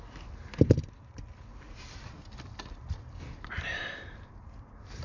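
Small clicks and light rustling from handling the wiring, with one short thump about a second in.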